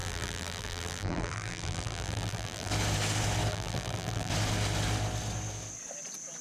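Small boat's outboard motor running at speed with water rushing past, broken by an edit about a second in. Near the end it gives way to much quieter surroundings with a faint, steady high-pitched tone.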